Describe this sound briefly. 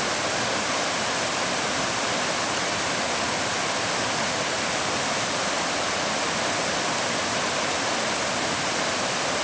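Whitewater of a spring-fed river rushing and splashing over rocks in a small cascade, a steady, even rush.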